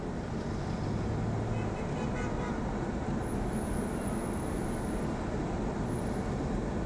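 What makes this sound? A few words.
siren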